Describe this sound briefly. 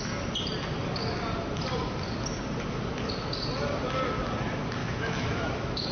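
Several basketballs bouncing on a hardwood court at an irregular rhythm, with frequent short sneaker squeaks, in a large arena. Players' voices call out in the background.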